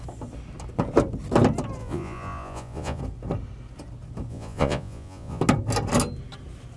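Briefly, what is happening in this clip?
Hand work on an air handler's sheet-metal service door as its two retaining screws are taken out: irregular clicks, taps and knocks of tool and metal, with stretches of scraping.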